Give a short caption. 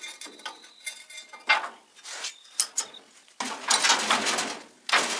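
Steel clunks and knocks as a 1932 Ford front cross member is shifted and set into place between steel chassis rails, with scattered irregular impacts and scrapes.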